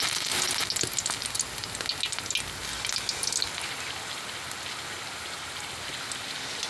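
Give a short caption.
Hot oil in a pan crackling lightly.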